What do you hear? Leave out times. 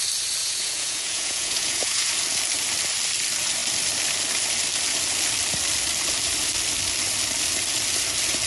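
Steady rushing and splashing of water from a thin waterfall pouring down a rock cliff onto stones, in rain.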